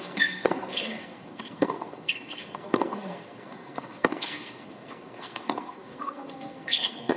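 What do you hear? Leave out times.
Tennis rally on a hard court.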